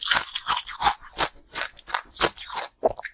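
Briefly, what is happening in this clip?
Colored ice cubes being bitten and chewed: dense, crackly crunching in repeated bursts, one mouthful after another.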